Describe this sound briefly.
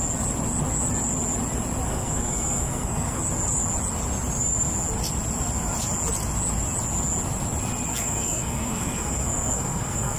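Steady high-pitched chorus of night insects such as crickets.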